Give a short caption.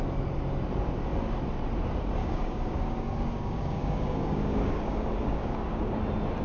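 Yamaha MT-25's 250 cc parallel-twin engine running under a rider on winding roads. The engine note rises and falls several times with the throttle.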